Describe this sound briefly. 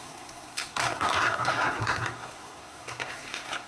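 Clear plastic packet crinkling and large metal paperclips clicking against each other as they are pushed back into the packet.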